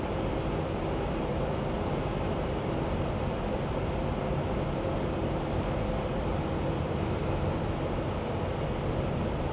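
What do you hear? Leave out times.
Steady airport apron noise: the even roar of jet engines at taxi power, with a faint steady hum running through it.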